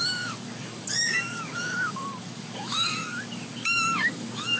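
Very young kittens mewing: a run of short, high-pitched mews, each rising and falling, with the loudest about three and a half seconds in.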